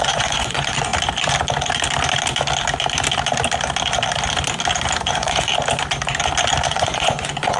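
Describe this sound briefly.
Typing on an HHKB Professional 2's Topre electrocapacitive keys, stock and unlubricated.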